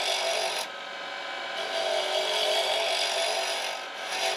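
Wood lathe spinning at about 2800 rpm while a turning tool cuts a small pen-sized blank, roughing it down to round: a steady hissing scrape over the lathe's faint hum. The cut eases off about a second in, comes back, and breaks into short scrapes near the end.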